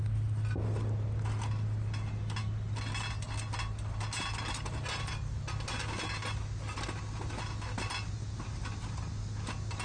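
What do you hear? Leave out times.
Dry twigs clicking, rustling and scraping against a small folding metal wood stove as they are pushed in through its front opening to feed a fire just lit on a fire-starter cube.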